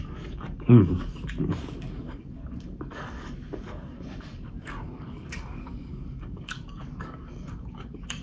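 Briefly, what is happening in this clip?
A person chewing mouthfuls of mussels in butter sauce, with many small wet mouth clicks.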